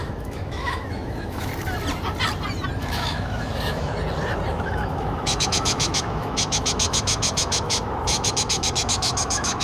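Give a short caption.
Rainbow lorikeets chattering over a low background rumble.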